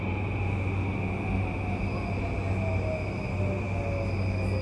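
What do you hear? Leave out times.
Inside a JR East E235 series motor car: the train's running rumble, with the traction inverter and motors whining in several tones that slide slowly downward as the train slows on the approach to a station.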